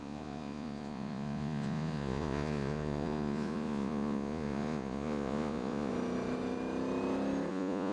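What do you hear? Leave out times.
McLaren M10B Formula 5000 car's 5-litre Chevrolet V8 at racing speed, heard from the cockpit.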